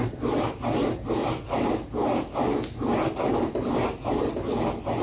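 Coloured pencil scratching across drawing paper in quick, even back-and-forth shading strokes, about three a second.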